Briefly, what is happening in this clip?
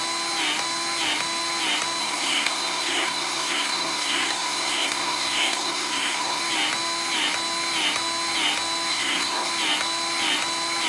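Cordless battery-powered grease gun running continuously with its trigger held, its motor pulsing evenly with each pump stroke. It is forcing grease into a water-filled tank to build pressure for a hydrostatic test.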